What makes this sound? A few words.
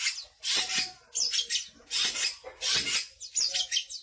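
shrike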